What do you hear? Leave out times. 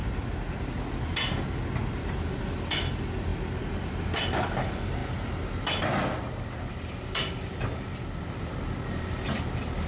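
Kobelco SK200-8 hydraulic excavator running, its diesel engine a steady drone while the boom and bucket are worked.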